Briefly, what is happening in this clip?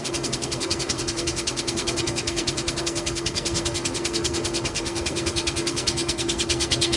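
Hands rubbing and scrubbing through hair on the scalp during a head massage.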